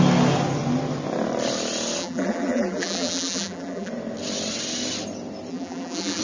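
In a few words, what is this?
cordless drill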